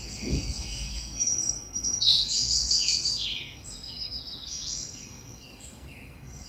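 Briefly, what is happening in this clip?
Forest birds chirping and calling in quick, overlapping high-pitched phrases and short whistles, the ambient soundtrack of a cat TV wildlife video played through a TV soundbar.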